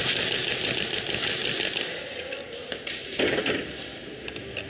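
Airsoft gunfire in a large indoor arena: dense, rapid clicking and clattering of guns firing and BBs striking the wooden barricades, a little louder about three seconds in.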